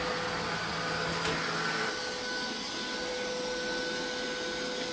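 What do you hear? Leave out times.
Neato Botvac D7 Connected robot vacuum running on a hard wood floor.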